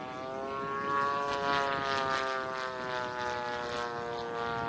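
Radio-controlled Pitts biplane's engine and propeller running in flight. The note rises a little at first, then sinks slowly and steadily.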